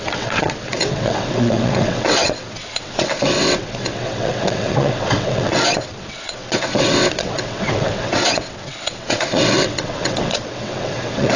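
Packaging machine running, with irregular sharp clicks and clattering knocks several times a second over a steady background.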